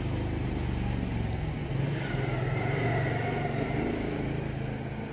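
A motor vehicle's engine running nearby, a steady low hum that grows a little louder about halfway through.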